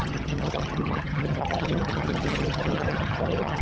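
Wind buffeting the microphone over choppy lake water, with small waves lapping and splashing against a kayak hull as it is paddled.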